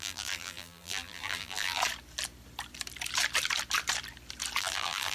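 Liquid sloshing in a small plastic bottle handled close to the microphone, with many irregular clicks and crackles.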